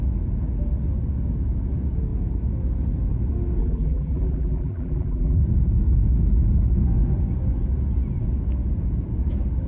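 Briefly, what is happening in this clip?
Cabin noise of a Boeing 737-8 in flight on approach.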